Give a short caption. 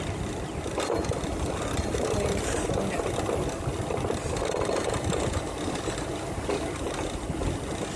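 Bicycle being ridden along a concrete path.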